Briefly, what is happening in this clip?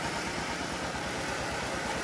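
Engine of a mobile rice-milling machine running steadily under load, driving the rice huller and polisher, with the whir of the milling machinery. The engine's firing makes a fast, even pulse that does not change.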